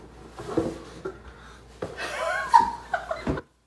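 Rustling and light knocks of a cardboard box lid being lifted off, then about two seconds in a woman's wordless, high excited squeal lasting over a second and cutting off abruptly.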